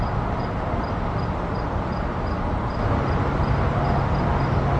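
Outdoor garden background with a faint, high insect chirp repeating evenly nearly three times a second. A low steady drone comes in about halfway through.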